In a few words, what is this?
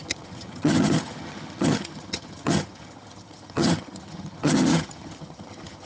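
sewing machine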